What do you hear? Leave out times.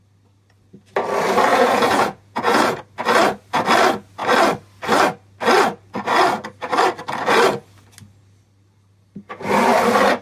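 A fret-bevelling file rasping along the edge of a guitar fretboard, cutting a light angle on the ends of stainless steel frets.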